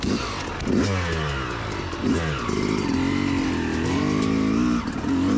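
Yamaha YZ250X two-stroke dirt bike engine revving under throttle as the bike pulls away, the pitch rising sharply several times early on, then holding steadier before the revs drop about four and a half seconds in.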